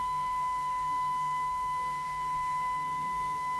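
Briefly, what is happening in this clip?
Steady test tone from an Amstrad CB901 FM CB radio's loudspeaker as it receives and demodulates a test signal during receiver alignment, the tone slightly lopsided rather than a pure sine wave.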